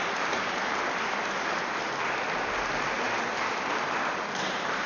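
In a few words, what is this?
applause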